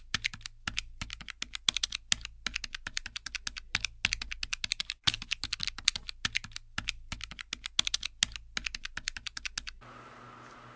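Rapid fingernail taps on a smartphone's glass touchscreen, punching numbers into a calculator, several taps a second in quick runs with short pauses. The tapping stops about ten seconds in, leaving a faint steady hum.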